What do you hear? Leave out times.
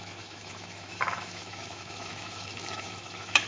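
A metal pot of chicken soup simmering on a gas stove.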